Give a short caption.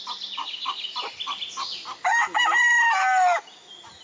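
Bantam Wyandotte and German Langshan roosters crowing in turn. There are about eight crows.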